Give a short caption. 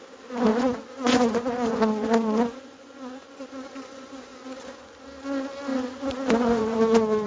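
Honeybees buzzing close by.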